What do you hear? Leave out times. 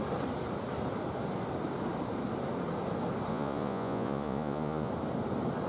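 Breaking ocean waves and whitewater washing toward the shore: a steady rush of surf, with wind on the microphone.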